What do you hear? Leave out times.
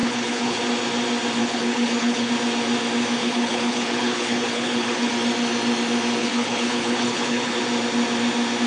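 A steady machine hum, one constant low tone with its overtones over a hiss, unchanging throughout.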